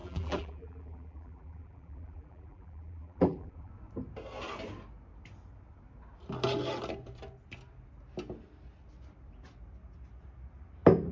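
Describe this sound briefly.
Glass jars of fruit preserves handled on a wooden table: twist-off lids screwed on with short scrapes and clicks, and jars knocked down on the tabletop.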